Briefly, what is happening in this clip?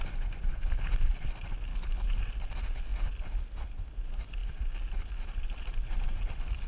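Mountain bike riding down rocky dirt singletrack: tyres crunching over dirt and stones and the bike rattling with many small knocks, under a steady low rumble of wind on the camera microphone.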